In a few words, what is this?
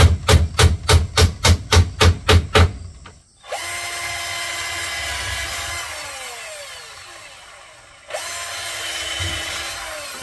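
hammer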